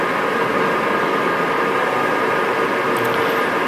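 Steady, even background noise with a faint constant hum: the room tone of a lecture hall.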